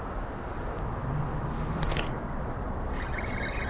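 Steady low rumble of road traffic from the highway bridges overhead, with a single sharp click about halfway through and a faint light rattle near the end.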